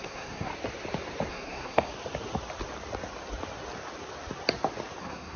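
Horse hooves on a dirt trail: irregular knocks and crunches over a steady hiss, with one sharper knock about four seconds in.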